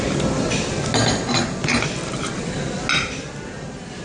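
Metal cutlery clinking and scraping against a plate as a fork and knife cut into grilled prawns: a cluster of sharp clinks a little over a second in, a few more just after, and a single clink about three seconds in.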